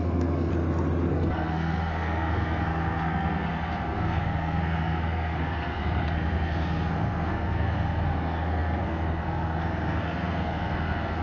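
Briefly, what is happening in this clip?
A boat's engine running steadily across the water, a low even drone.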